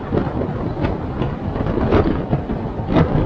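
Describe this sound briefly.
4x4 driving over a rough off-road track: a steady rumble of engine and tyres with irregular knocks and bumps.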